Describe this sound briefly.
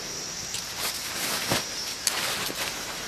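Zipper of a Kazmi Ventus tent's nylon carry bag being worked open, with the bag's fabric rustling and scattered sharp crackles as it is pulled apart.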